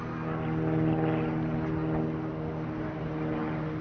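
A steady, fairly loud engine drone holding one low pitch.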